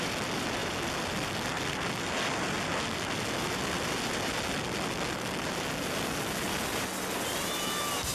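Jet ski running at speed, its engine drone mixed with a steady rush of water and spray. There is a sharp thump near the end.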